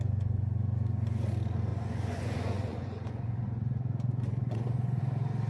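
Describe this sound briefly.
Motorcycle engine running steadily at cruising speed, a constant low drone, with wind and road rush.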